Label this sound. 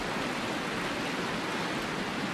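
crowd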